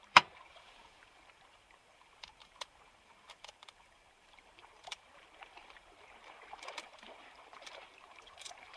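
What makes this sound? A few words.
egg cracking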